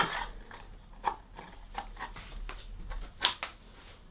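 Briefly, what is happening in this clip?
Hard plastic and metal chair parts being handled during assembly. They make a run of irregular clicks and knocks.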